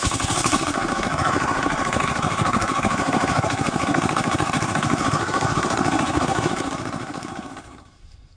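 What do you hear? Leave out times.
Single-cylinder diesel engine driving a water pump: it runs loudly and steadily.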